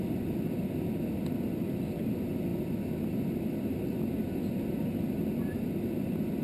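Steady, loud drone of an aircraft in flight heard from inside the cockpit: engine and airflow noise, strongest in the low range, unchanging throughout.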